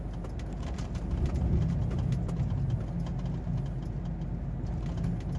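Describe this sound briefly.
Truck's diesel engine and road noise heard from inside the cab while driving: a steady low rumble that swells a few times as the engine pulls.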